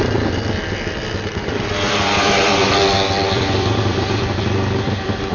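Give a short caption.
Motorcycle engine running steadily at road speed.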